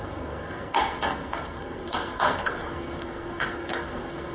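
Spatula stirring cashew nuts frying in ghee in a non-stick pan, knocking against the pan in sharp, irregular clicks that start about half a second in.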